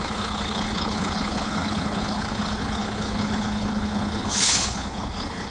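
Volvo D12 diesel engine idling steadily in a 2007 Volvo VNL 780. About four and a half seconds in, a steady hum in the idle drops away and a short hiss of air follows.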